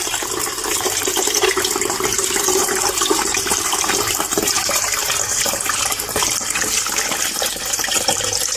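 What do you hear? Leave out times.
Basil sherbet poured in a steady stream from a steel pot through a mesh strainer into a plastic pitcher, splashing and trickling onto the basil leaves caught in the strainer.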